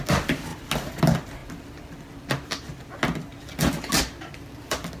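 Knife slicing through packing tape along the seams of a cardboard box: about ten short, irregular cuts and scrapes, the loudest in the first second or so.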